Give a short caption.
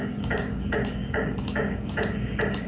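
MRI scanner running a sequence.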